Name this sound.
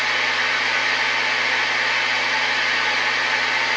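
radio static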